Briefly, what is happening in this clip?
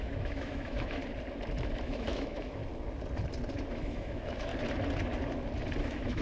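Steady riding noise on a helmet camera: tyres rumbling over a rough trail and wind on the microphone, with scattered rattles and knocks.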